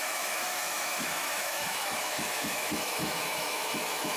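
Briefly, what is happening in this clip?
Electric heat gun blowing steadily, aimed at old vinyl flooring to soften it so it can be lifted.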